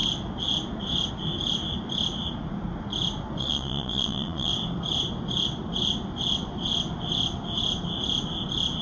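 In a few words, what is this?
cricket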